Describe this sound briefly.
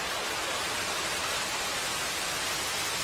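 Falcon 9's nine Merlin rocket engines at liftoff.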